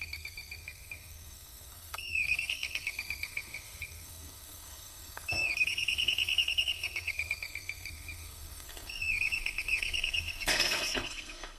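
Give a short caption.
A small songbird trilling.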